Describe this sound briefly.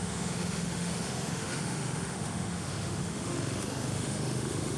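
A motor vehicle's engine running.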